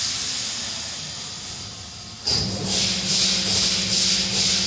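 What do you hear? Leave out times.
Automatic car wash at work: two sudden bursts of hissing spray that die away.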